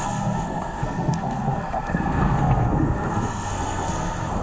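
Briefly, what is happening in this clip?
Scuba regulator breathing picked up underwater through a camera housing.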